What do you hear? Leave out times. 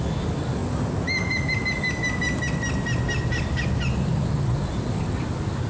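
Grey-headed woodpecker singing.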